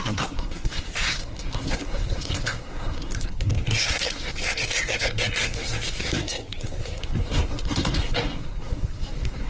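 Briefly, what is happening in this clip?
A kitchen knife cutting the head off a chub mackerel on a cutting board: repeated clicks and knocks of the blade through the fish and against the board.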